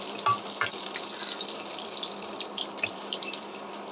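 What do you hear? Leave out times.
Hot oil sizzling and crackling in a kadai as fried boiled eggs are lifted out with a silicone spatula, with scattered sharp pops and knocks.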